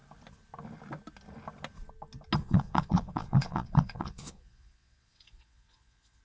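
Metal clicking and knocking from an A904 automatic transmission's output shaft being turned and rocked by hand in its case, building to a quick run of sharp knocks about four a second, then stopping.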